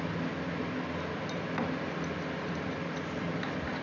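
Small metal clicks from a pipe wrench's hook jaw and adjusting nut being worked by hand, one sharper click just under two seconds in and fainter ones around it, over a steady low hum.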